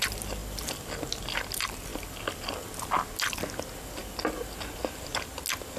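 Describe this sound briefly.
Close-miked eating sounds: chewing and slurping instant noodles, with wet mouth clicks and crunchy bites scattered irregularly.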